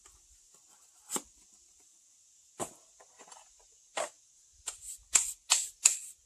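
Hand rubbing on a polished aluminum truck wheel: about seven short, sharp scraping strokes, a few seconds apart at first and coming quicker near the end, as the rim is hand-sanded and wiped of aluminum dust.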